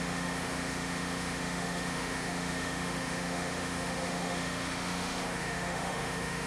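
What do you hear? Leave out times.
Pressure washer running steadily while its wand blasts water into mud and standing water to dig out soil.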